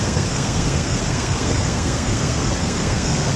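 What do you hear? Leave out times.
Waterfall pouring into a pool at its foot: a steady, even rush of falling water.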